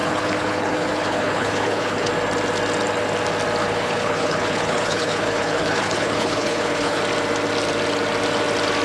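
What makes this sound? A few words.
diesel engine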